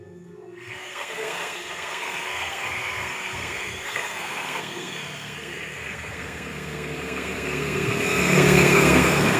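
A motor running with a wavering high whine. It starts abruptly about half a second in, then swells to its loudest near the end with a deeper rumble.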